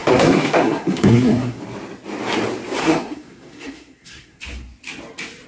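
A flat-screen television being lifted off a tiled floor and carried: bumping and rubbing of the set while it is handled, loudest in the first second and a half, then fainter, scattered knocks.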